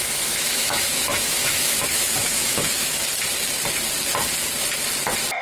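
Sliced peppers sizzling in a frying pan as they are stirred with metal kitchen scissors: a steady sizzle with scattered light clicks of the scissors against the pan. It cuts off suddenly near the end.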